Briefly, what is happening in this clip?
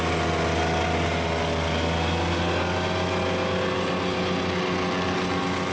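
Diesel engine of a tracked harvesting machine running steadily.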